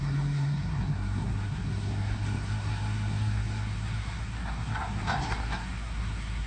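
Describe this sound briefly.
Kobelco SK200 hydraulic excavator's diesel engine running steadily as it digs and lifts its bucket, the engine working harder at times under hydraulic load.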